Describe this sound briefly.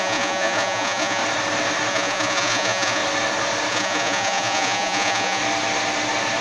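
Water-cooled circular stone saw running steadily, its diamond blade cutting through a slab of black marble.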